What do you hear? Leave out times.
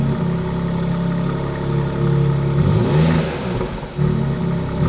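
BMW X4 M Competition's twin-turbo inline-six running at a standstill and being revved through its flapped exhaust.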